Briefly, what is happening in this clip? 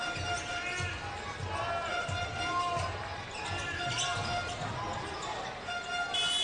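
Indoor basketball game sound: a ball dribbling on a hardwood court, sneakers squeaking and crowd voices echoing in the arena hall.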